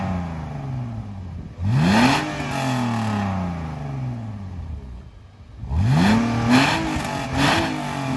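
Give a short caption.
BMW E46 330Ci's 3.0-litre straight-six being revved through a newly fitted Scorpion back box: sharp blips that climb quickly and fall slowly back to idle.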